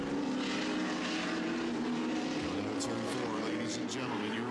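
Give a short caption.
Sportsman stock car engine running hard around the track, its note climbing and falling again and again as the car accelerates and lifts off.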